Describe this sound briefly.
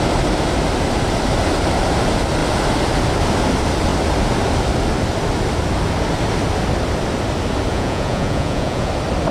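Heavy ocean surf breaking and churning white water over a rocky shore, a continuous loud rush of water with wind buffeting the microphone.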